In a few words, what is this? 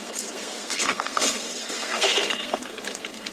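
rustling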